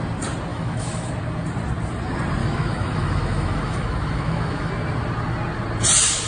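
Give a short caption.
City bus diesel engine idling.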